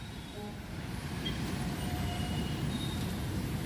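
Road traffic on a wet street: a steady low rumble of vehicles that grows a little louder over the first two seconds.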